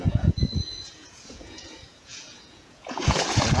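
A hooked carp thrashing and splashing at the surface close to the bank, starting suddenly about three seconds in. The angler takes it for a ghost carp. A man's exclamation comes in at the end.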